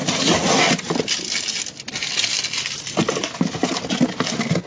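Packing tape being torn off a cardboard box and the flaps pulled open, the cardboard rustling and crinkling as it is handled. A burst of tearing comes in the first second.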